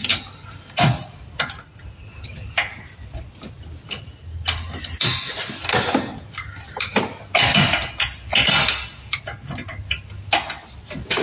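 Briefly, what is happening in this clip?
Hand ratchet clicking in short spells as bolts are turned out of the 5.7 Hemi engine, with clinks of metal tools and sockets between.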